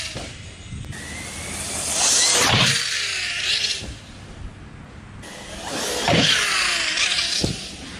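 Electric motors of large brushless RC cars whining loudly as the cars pass close twice, about two and six seconds in, each whine falling in pitch as the car moves off. A sharp knock near the end.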